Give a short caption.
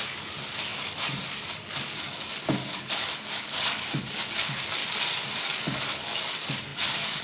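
Raw fish paste being kneaded by a hand in a plastic-bag glove in a pot: wet squishing and plastic crinkling, with irregular soft thuds of the paste against the pot.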